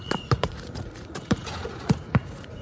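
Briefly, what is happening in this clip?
A basketball being dribbled on an outdoor sport court.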